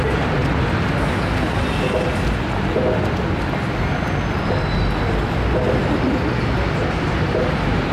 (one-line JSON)
{"title": "British Library, Greater London, Vereinigtes Königreich - British Library, London - Venue ambience a few minutes before the 'In the Field' symposium", "date": "2013-02-15 10:22:00", "description": "British Library, London - Venue ambience a few minutes before the 'In the Field' symposium.\nFive minutes later 'In the Field' - a symposium 'exploring the art and craft of field recording' - was opened vis-à-vis in the British Library's conference center. Presenters included Ximena Alarcón, Angus Carlyle, Des Coulam, Peter Cusack, Simon Elliott, Felicity Ford, Zoe Irvine, Christina Kubisch, Udo Noll – Radio Aporee, Cheryl Tipp, David Vélez, Chris Watson, and Mark Peter Wright.\n[I used a Hi-MD-recorder Sony MZ-NH900 with external microphone Beyerdynamic MCE 82].", "latitude": "51.53", "longitude": "-0.13", "altitude": "26", "timezone": "Europe/London"}